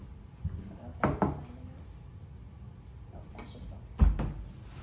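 Bowls knocking against each other and the table as they are handled: a pair of sharp knocks about a second in and two more past the middle, the last the loudest.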